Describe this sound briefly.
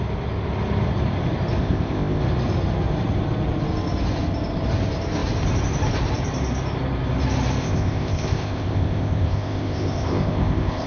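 Scania OmniCity single-deck bus heard from inside the cabin while driving: a low engine rumble under whining tones from the driveline that glide up and down in pitch as it picks up speed and eases off, with a few short knocks and rattles.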